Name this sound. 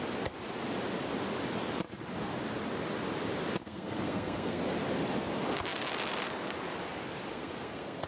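fireworks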